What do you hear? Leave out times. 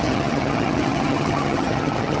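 BRRI-model paddy thresher running steadily, a continuous mechanical drone from its drive and spinning threshing drum.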